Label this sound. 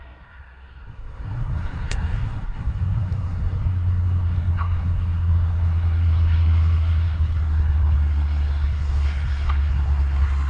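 aircraft engine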